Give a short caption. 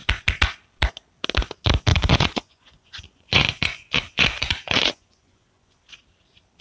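Pages of a thick paper book flipped rapidly at the corner, a fast flutter of pages flicking past. It comes in repeated bursts with short pauses and a longer pause before the last burst.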